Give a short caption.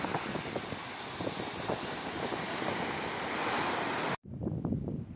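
Small sea waves breaking and washing around in shallow surf, with wind buffeting the microphone.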